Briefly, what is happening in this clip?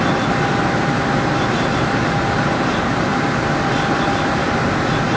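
Steady running noise of an MBTA Green Line light-rail train in motion, heard from inside the car: an even rumble and hiss with a steady whine running through it.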